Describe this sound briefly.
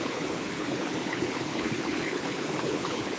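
Shallow rocky stream rushing over stones: a steady wash of running water.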